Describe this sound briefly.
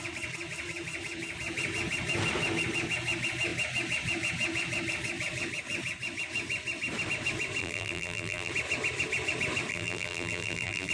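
CO2 laser engraving and cutting machine running a raster engrave: its motors whir in a rapid, even pulse as the laser head sweeps back and forth, over a steady machine hum.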